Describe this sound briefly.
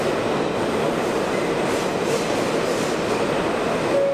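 R160 subway car running through a tunnel, heard from inside the car: a loud, steady rumble of wheels on the rails.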